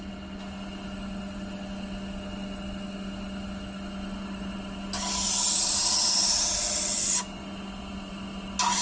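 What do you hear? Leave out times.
Electric disc grinder running steadily.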